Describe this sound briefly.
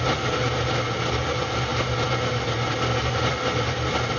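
Super 8 film projector running: a steady mechanical whirr and hum.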